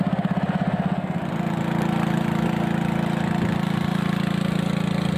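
Small boat engine running steadily as the boat travels across the water, a loud low drone that pulses at first and evens out about a second in, with water rushing and splashing along the hull.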